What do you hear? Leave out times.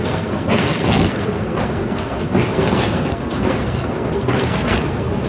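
Antique electric trolley car running along the track, heard from inside the car by an open window: a steady rumble of the moving car with irregular clacks and knocks of the wheels over the rails.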